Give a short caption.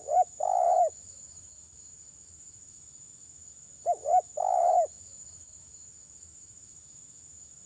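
Spotted dove (tekukur) cooing softly.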